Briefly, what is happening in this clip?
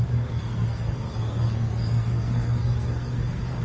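Insect chorus: crickets chirping in steady, rapid, evenly spaced pulses at two or three different high pitches.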